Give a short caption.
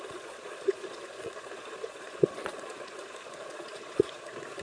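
Underwater ambience picked up by a camera below the surface: a steady hiss with a few sharp clicks.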